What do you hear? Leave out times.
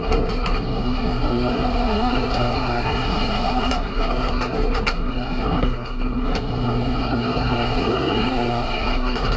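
Seat Leon Supercopa MK1 race car's engine heard from inside the cockpit, driven hard, its pitch rising and dropping again and again through the gears, with road and wind noise and scattered short knocks.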